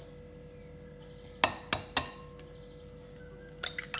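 Egg knocked against the rim of a glass bowl: three sharp clinks a little after midway, then a quick cluster of cracks near the end as the shell is broken open over the bowl. A faint steady hum runs underneath.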